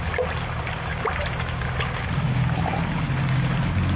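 Water sloshing and splashing in an aluminium basin as large pieces of pangas fish are rubbed and washed by hand, with a few short sharp knocks. A steady low drone runs underneath.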